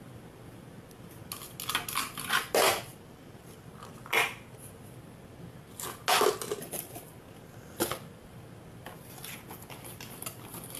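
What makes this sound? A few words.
cardboard packaging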